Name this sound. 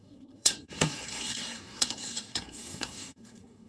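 mixing bowl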